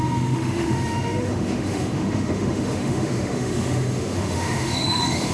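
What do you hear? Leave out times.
Small ride-on train running along its track: a steady low rumble.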